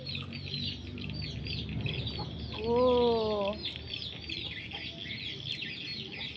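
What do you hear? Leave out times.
Many small birds chirping rapidly and continuously, in a dense chorus of short downward-sweeping chirps.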